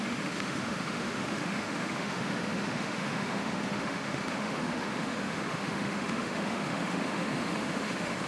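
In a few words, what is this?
vehicle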